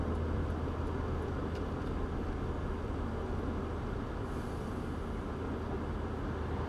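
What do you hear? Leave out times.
Road and engine noise inside a car's cabin as it accelerates up a freeway on-ramp: a steady low engine drone with tyre and wind noise.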